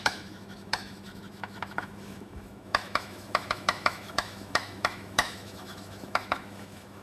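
Chalk writing on a chalkboard: a quick string of sharp taps and short scratchy strokes as words are written, with a lull about two seconds in and the busiest run of strokes between about three and six and a half seconds.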